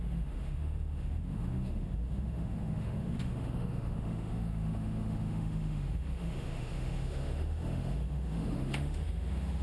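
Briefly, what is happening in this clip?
Jeep engine running under load, its revs rising and falling as it climbs and crawls, with a few sharp knocks from the drive. The sound starts abruptly just after a silent moment.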